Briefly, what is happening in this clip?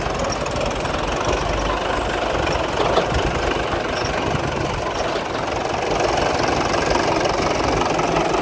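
Mahindra farm tractor's diesel engine running, pulling an emptied tipping trolley.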